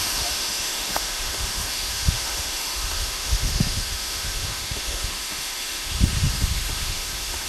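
Footsteps on a dirt footpath: a few irregular low thumps over a steady hiss.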